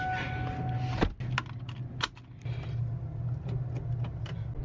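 Ford E-series motorhome engine idling with a steady low hum. Several sharp clicks and knocks sound over it, the loudest just over a second in. A steady high tone stops at about the same moment.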